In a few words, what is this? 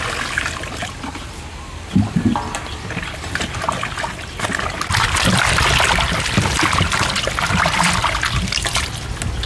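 water splashing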